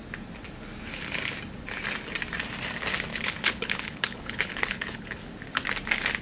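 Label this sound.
plastic wrapper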